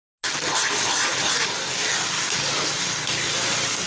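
Onion and tomato mixture sizzling in a pan while a wooden spatula stirs it, with a few light taps of the spatula against the pan. It starts after a brief moment of dead silence.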